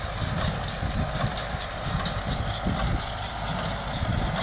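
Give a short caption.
John Deere tractor's diesel engine running steadily at working revs while it pulls a vintage Massey Ferguson small square baler that is baling hay. The baler's mechanism gives a fast, continuous clatter over the engine.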